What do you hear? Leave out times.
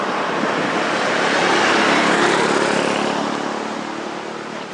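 A road vehicle passing by.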